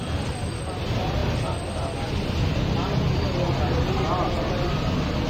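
An engine running steadily with a low rumble, with people talking over it.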